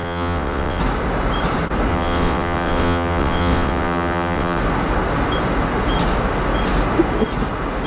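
Passenger rail car's door warning beeping over and over, a short high beep about three times every two seconds, while the sliding door is held open by its sensor. Under it runs a loud, steady rushing noise from the stopped train.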